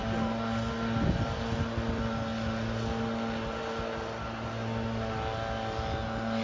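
Small two-stroke engine of a leaf blower running steadily at an even speed, with a constant droning tone and air rushing.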